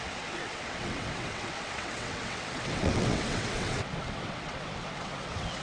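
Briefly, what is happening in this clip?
Steady outdoor background hiss in open grassland.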